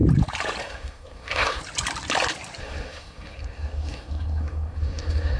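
Ducklings paddling in a shallow inflatable paddling pool: light splashing and trickling water, with a cluster of small splashes about one and a half seconds in. A brief low rumble comes at the very start.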